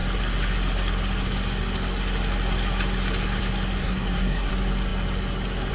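Fishing boat's engine running steadily, a low hum, under the constant splashing of a netful of yellowtail thrashing at the water's surface.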